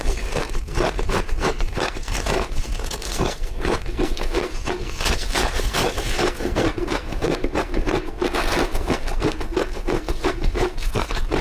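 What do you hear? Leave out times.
Close-miked biting and crunching of packed shaved ice, chewed mouthful after mouthful in a dense, unbroken run of sharp crunches.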